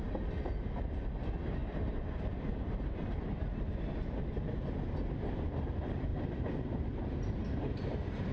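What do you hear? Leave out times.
Freight train cars, boxcars and tank cars, rolling past close by with a steady, loud rumble and clatter of wheels on rail.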